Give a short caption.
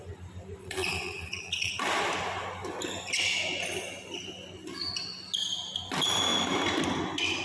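A badminton rally: several sharp racket strikes on the shuttlecock, mixed with short high-pitched squeaks of court shoes on the court mat.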